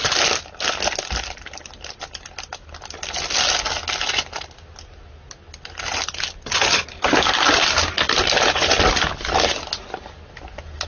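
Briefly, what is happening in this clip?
Clear plastic bags around model-kit sprues crinkling as they are handled, in irregular bursts with short pauses.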